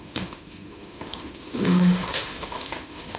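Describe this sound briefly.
Wire balloon whisk beating thick, lumpy flour batter for martabak manis in a bowl by hand: wet slaps and quick, irregular clicks of the wires against the bowl.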